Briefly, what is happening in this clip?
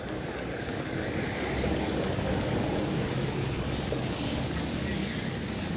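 Electric locomotive approaching slowly at the head of a train.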